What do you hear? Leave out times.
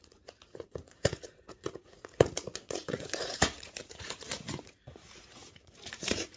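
A cardboard parcel being cut with a utility knife and torn open by hand close to the microphone: irregular tearing, scraping and crinkling of cardboard and packing, with small knocks.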